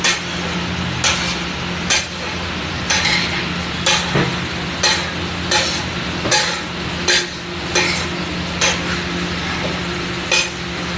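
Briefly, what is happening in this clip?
Metal spatula scraping and striking a large flat iron griddle (tawa) as pav bhaji is stirred and mashed on it.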